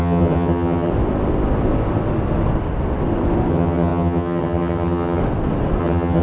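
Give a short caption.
Kawasaki ZX-10R's inline-four engine running at highway speed under heavy wind rumble on the microphone.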